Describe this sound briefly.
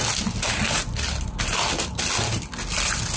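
Plastic packaging crinkling and rustling in quick, irregular crackles as a parcel is unwrapped by hand.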